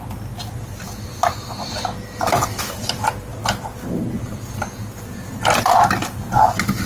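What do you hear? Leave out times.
Plastic wiring-harness connectors and cables clicking and rustling as they are handled and plugged in: faint, irregular clicks.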